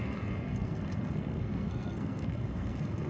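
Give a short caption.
Wooden chopsticks stirring sauce-coated instant noodles in a paper cup, with soft wet squishing and a few light clicks, over a steady low background rumble.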